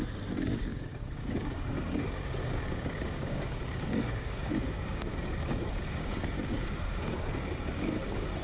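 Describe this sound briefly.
Enduro dirt bike engine under way on a rough trail, revving up and easing off again and again.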